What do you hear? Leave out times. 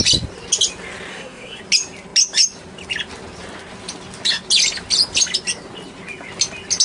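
Flock of African lovebirds chattering at a seed feeder.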